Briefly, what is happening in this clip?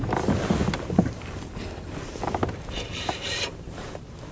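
Kayak and fishing-tackle handling sounds as a hooked fish is played on a spinning reel: scattered knocks and scrapes against the hull.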